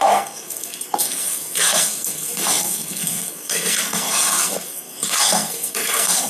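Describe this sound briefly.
Spatula scraping and knocking in a metal pan while stirring sugar into a thick semolina (rava kesari) mixture.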